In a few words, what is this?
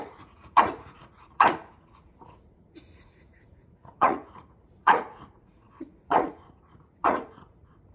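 dog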